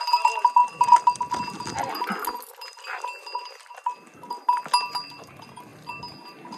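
Metal bells on a flock of sheep clanking irregularly as the animals walk, fading toward the end, with the shuffle of hooves on dry ground.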